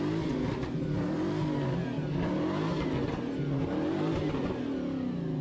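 Car engine revving hard, its pitch swinging up and down over and over, with tyres spinning and screeching on asphalt as the car does donuts.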